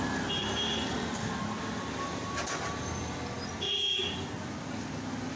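Steady street traffic noise, with a short vehicle horn beep about four seconds in and a fainter, shorter beep about half a second in.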